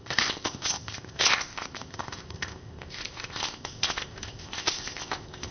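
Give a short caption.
Plastic booster-pack wrapper of a Magic: The Gathering promo pack crinkling and rustling in the hands as the pack is handled and the cards are taken out, in an irregular run of sharp crackles.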